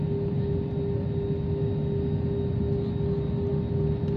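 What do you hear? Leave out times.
Jet airliner's engines heard from inside the cabin while taxiing: a steady hum with one constant tone over a low rumble.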